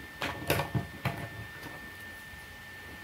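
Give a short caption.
Plastic K'nex rods and connectors clicking as they are handled and fitted together.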